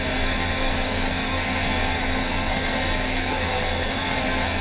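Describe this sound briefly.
John Deere 750K crawler dozer's six-cylinder diesel engine running steadily under load as the blade pushes dirt, heard from inside the cab.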